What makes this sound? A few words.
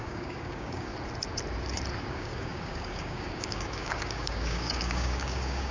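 outdoor ambience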